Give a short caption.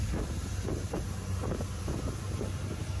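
Longtail boat's engine running steadily at speed, a loud low drone, mixed with wind buffeting the microphone and water rushing along the hull.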